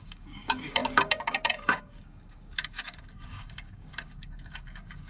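Sharp metallic clicks and clinks of tools and bolts on the truck engine while the alternator is being fitted: a quick cluster of about a dozen clicks about a second in, then a few single clicks.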